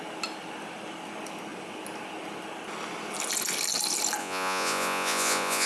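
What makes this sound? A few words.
pouring water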